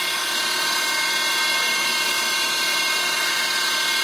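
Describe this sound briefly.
CNC mill spindle running with a small end mill cutting a bearing tang notch into the aluminium main bearing girdle of a Lotus 907 engine.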